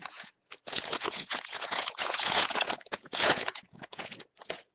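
Plastic crinkling and crackling as trading cards and their plastic wrapping or sleeves are handled, dense and loud from about a second in, thinning out near the end.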